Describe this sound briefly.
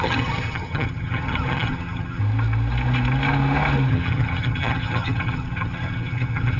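Off-road race truck's engine, heard through a hood-mounted camera under heavy wind and trail noise. The engine pitch rises and falls several times as the driver accelerates and backs off.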